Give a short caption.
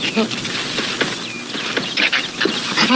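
Infant chimpanzees laughing: short, breathy, pant-like calls that come in three brief bunches, heard from an old film soundtrack.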